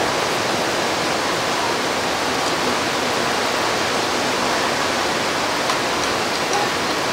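Steady, even background hiss with no distinct events.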